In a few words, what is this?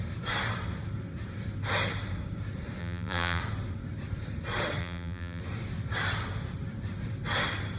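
breathing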